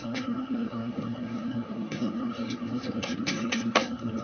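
A deck of tarot cards being shuffled by hand, with several sharp clicks of the cards, the loudest about four seconds in, over a steady background hum.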